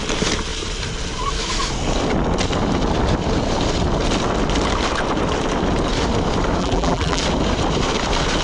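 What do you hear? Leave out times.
Steady wind noise buffeting the microphone, with bicycle tyres crunching and rattling over loose gravel on a fast downhill ride.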